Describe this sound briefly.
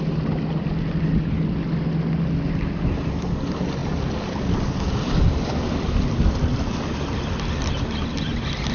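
Wind buffeting the microphone, over waves washing against the rocks of a breakwall.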